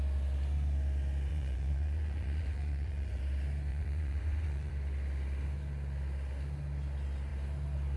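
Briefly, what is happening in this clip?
Concrete mixer truck and trailer-mounted concrete pump running steadily.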